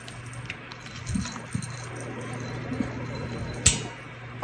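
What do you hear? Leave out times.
Soft thumps and light clicks and rustles from kittens playing and wrestling on a carpet and bed, over a steady low hum.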